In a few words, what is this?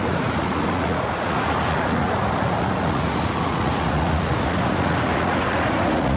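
traffic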